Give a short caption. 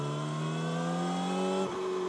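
A 2019 Yamaha YZF-R6's inline-four engine through an Akrapovic megaphone slip-on exhaust, heard from the rider's seat while under way. Its pitch climbs under acceleration and drops sharply at each gear change, over and over, with a few stretches where it falls away as the throttle is eased.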